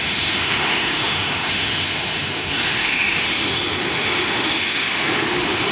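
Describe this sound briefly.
A 1/10-scale RC monster truck's motor whining.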